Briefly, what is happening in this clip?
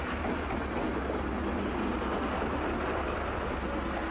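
A Pakistan Railways diesel locomotive passes close by, its engine running with a steady low hum. A line of passenger coaches follows, rolling past on the rails with a loud continuous rumble and clatter of wheels on track.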